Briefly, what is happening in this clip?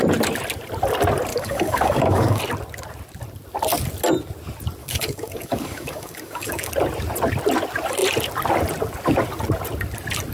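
Sea water lapping and slapping against the hull of a small outrigger canoe in uneven washes, with wind on the microphone and a few sharp knocks.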